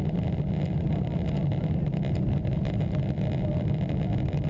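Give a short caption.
Single-engine light aircraft's piston engine and propeller running loud and steady, heard from inside the cabin.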